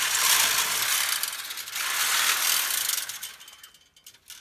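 Corded reciprocating saw cutting through the copper tubes of an air-conditioning coil. It runs in two stretches with a brief dip about two seconds in, then stops near the end.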